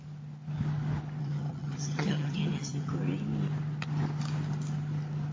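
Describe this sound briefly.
A woman's muffled voice with no clear words while she eats, over a steady low hum, with a few light clicks of a metal spoon against a plastic food container.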